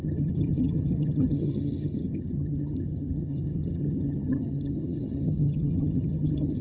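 Scuba diver breathing through a regulator underwater: a bubbling rumble of exhaled air, then a short hiss of inhalation, twice.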